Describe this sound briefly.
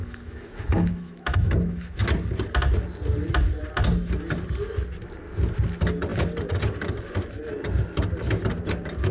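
Electric drain snake's cable being worked through a kitchen sink drain line plugged with grease, rattling and knocking irregularly against the pipe and bucket over a low motor rumble.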